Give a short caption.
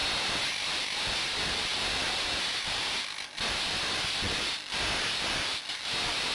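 High-voltage arc from microwave oven transformers burning into the circuitry of a waterlogged photocopier: a loud, harsh, crackling arc noise that runs most of the time, breaking off briefly several times.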